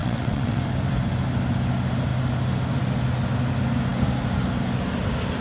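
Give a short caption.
Terex RH170 hydraulic mining shovel's engine running steadily as it digs and lifts a bucket of rock, with a low steady drone.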